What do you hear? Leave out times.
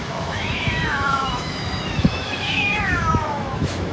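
Hungry stray cats meowing for food: four drawn-out meows, each falling in pitch.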